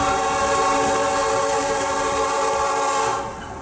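Train horn sounding a long, steady blast over the noise of the moving train; the blast cuts off suddenly about three seconds in.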